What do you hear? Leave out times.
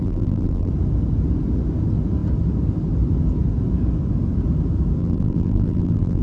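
Cabin noise inside a Boeing 737-700 on final approach: the steady rumble of its CFM56 engines and the airflow.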